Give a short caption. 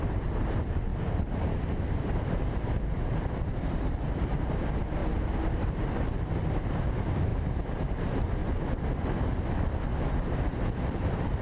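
Loud, steady wind rush buffeting the microphone of a camera on a moving motorcycle, with the bike's engine faintly underneath, its pitch drifting up and down.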